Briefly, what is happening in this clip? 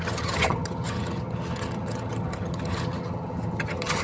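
White paper and disposable plastic gloves rustling and crinkling in irregular bursts as a sandwich is handled and wrapped, with a few sharp taps.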